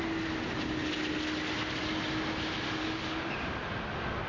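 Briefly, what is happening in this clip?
Boeing 777-200's turbofan engines in reverse thrust during the landing rollout: a loud, steady jet roar with a whining tone slowly falling in pitch.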